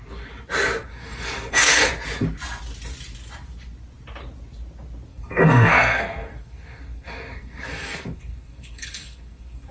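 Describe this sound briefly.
A man breathing hard with effort.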